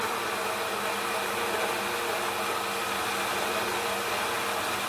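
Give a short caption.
Bosch SilentMixx Pro countertop blender motor switched on and blending chopped fruit into juice.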